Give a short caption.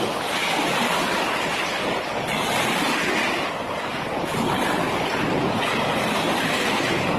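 Sea waves washing onto a beach.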